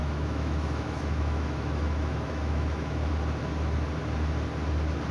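Diesel engine of an Irish Rail 29000 Class railcar idling while the train stands at a platform, heard from inside the carriage: a low hum that throbs roughly every half second, with a faint steady high tone above it.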